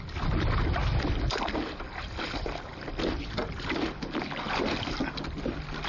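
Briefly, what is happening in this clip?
Water splashing and rushing against a board on the sea, in uneven swells, with wind buffeting the microphone.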